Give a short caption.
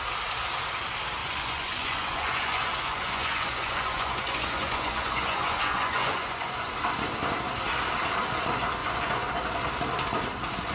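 Hot freshly cast copper ingot quenched in a stainless steel pan of water.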